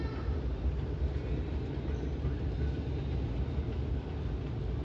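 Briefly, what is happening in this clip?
Airport terminal ambience.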